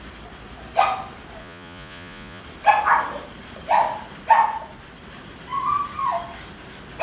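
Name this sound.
dog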